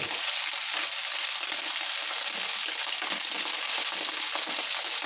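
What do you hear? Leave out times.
Pieces of cut Italian sausage sizzling as they sear in a hot wok on a gas flame, a steady hiss. A wooden spatula scrapes and turns the pieces against the pan.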